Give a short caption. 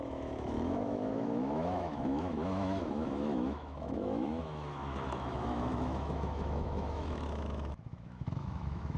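Dirt bike engines revving hard, the pitch rising and falling quickly again and again.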